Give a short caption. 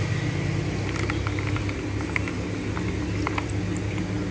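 A steady low hum with faint soft rustles and a few light taps as raw chicken pieces are tossed and pressed in a plastic bowl of seasoned flour.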